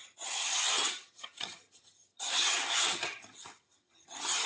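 A Due Buoi 231 folding knife's Böhler N690 steel blade slicing through a sheet of paper in three swishing strokes, each about a second long, with short gaps between. The edge is sharp and cuts cleanly.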